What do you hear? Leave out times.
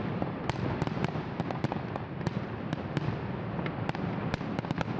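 Fireworks display.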